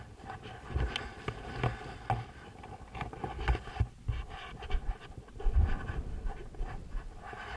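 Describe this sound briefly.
Wind rushing over an action camera's microphone in paraglider flight, with uneven low gusts and scattered knocks and scrapes from the camera mount.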